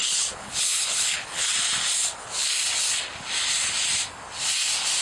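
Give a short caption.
Small industrial tank steam locomotive working a slow shunt.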